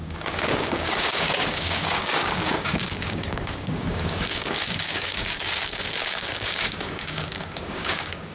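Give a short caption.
Plastic snack wrapper crinkled and torn open by hand.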